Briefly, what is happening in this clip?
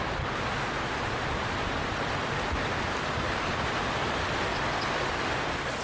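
Floodwater of the River Thames rushing past, a steady hiss of turbulent flowing water.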